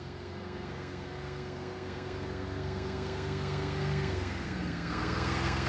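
Motor vehicle engine running on the road, its pitch dropping and climbing again about four and a half seconds in, with the rushing road noise growing louder toward the end.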